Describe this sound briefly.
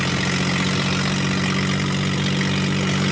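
Mahindra tractor's diesel engine running with no silencer on the exhaust, a loud, steady unmuffled note as the tractor drives along.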